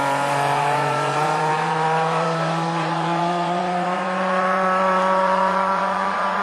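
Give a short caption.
Racing touring car's engine held at high revs under load on a hillclimb run.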